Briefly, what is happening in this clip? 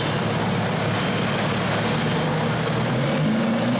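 Antique John Deere two-cylinder tractor engine idling steadily.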